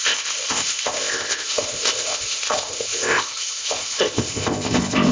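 Wooden spatula stirring and scraping fried rice around a stone-coated nonstick pan in quick, irregular strokes, with the rice sizzling underneath.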